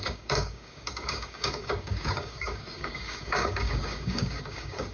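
Hand screwdriver driving a screw through a metal mounting bar into a blue plastic electrical box: a run of irregular small clicks and ticks of metal on plastic, the sharpest about half a second in and about three and a half seconds in.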